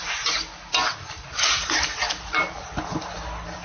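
Metal spatula scraping and knocking against a metal wok while mushrooms are stirred in their juices: a run of short scrapes and clinks, the sharpest about two and a half seconds in.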